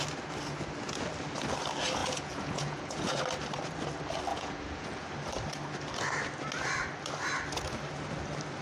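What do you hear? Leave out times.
Hands working a wet masala paste into whole fish in a steel bowl: soft squelching, with scattered clicks and taps of fingers and fish against the bowl.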